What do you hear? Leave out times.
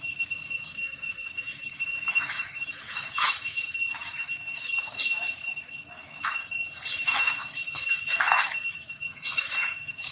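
Short scattered rustles and scuffs in dry leaf litter as monkeys move over it, over a steady high-pitched ringing tone with a fainter higher overtone.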